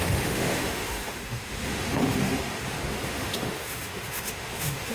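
Low rumbling handling noise as nylon trimmer line is pulled through a string trimmer's bump-feed head, with one sharp knock about two seconds in.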